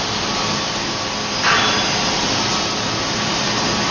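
Steady rushing background noise with a low hum, like running machinery or ventilation, and one brief louder sound nearly two seconds in.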